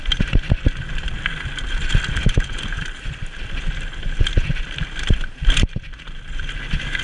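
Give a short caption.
Mountain bike rolling down a loose gravel and slate trail: a continuous rumble and rattle from tyres and bike over the stones, with several sharp knocks as the wheels hit bigger rocks.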